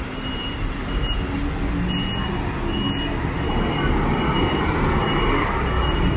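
Busy city intersection traffic: cars, scooters and buses running past, growing louder in the second half. Over it a pedestrian crossing signal beeps, a short high beep repeating a little more than once a second.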